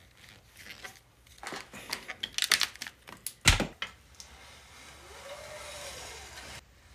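Clattering and knocking of objects being handled on a workbench, with one heavy knock a little before four seconds in, followed by a steady hiss for about two seconds.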